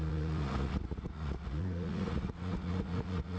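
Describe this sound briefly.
Exhaust note of a MINI Cooper S John Cooper Works' supercharged 1.6-litre four-cylinder, recorded right at the tailpipe.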